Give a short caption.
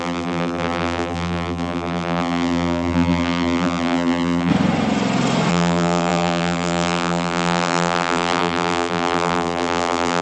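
V-22 Osprey tiltrotor flying overhead with its nacelles tilted up: a loud, steady rotor and engine drone whose low pitch slides up and down as it passes and banks.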